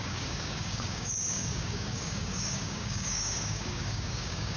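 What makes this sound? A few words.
bird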